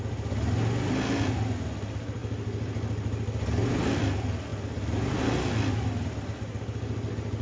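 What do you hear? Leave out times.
SYM Jet Power 125 scooter's single-cylinder engine running steadily.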